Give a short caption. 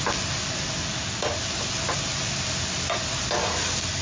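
Diced king oyster mushrooms and capsicum sizzling in oil in a non-stick frying pan, a steady hiss. Several bouts of sharp clicks and clatter as a metal spoon stirs the pieces and the pan is tossed.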